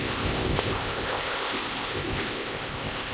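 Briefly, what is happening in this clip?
Hurricane wind blowing hard and buffeting the phone's microphone.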